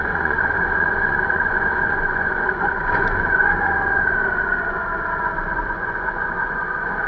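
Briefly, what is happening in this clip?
Motorcycle engine running under way, heard from the bike's own mounted camera, with a steady low hum and an engine note that drifts gently up and down as the revs change.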